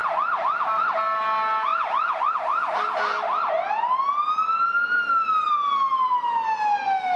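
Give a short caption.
Fire truck siren responding: two slow rising-and-falling wails.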